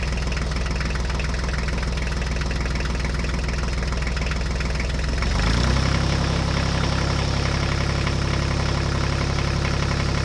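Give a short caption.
Tractor engine idling steadily with a low, even beat.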